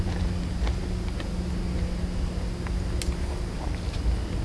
“Sunsetsound 2020, Levice” a soundwalk in four movements: September 5th & December 21st 2020. SCROLL DOWN FOR MORE INFOS - “Sunsetsound 2020, Levice” a soundwalk in four movements: second movement